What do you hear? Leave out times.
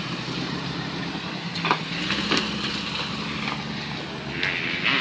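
Jeep Cherokee XJ's engine running at low speed as it crawls over rock ledges, its pitch rising and falling with the throttle, with a few sharp knocks of tyres and stones on rock.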